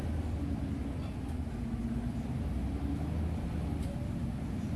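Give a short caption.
City bus engine and road rumble heard from inside the bus while it drives, with engine tones that drift up and down a little.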